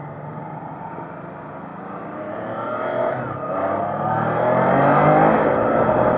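Triumph Trident 660's three-cylinder engine accelerating under way, its note climbing in pitch and getting louder, loudest about five seconds in.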